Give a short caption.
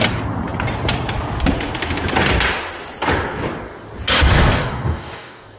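Glass storm door's handle latch clicking open and the door swinging.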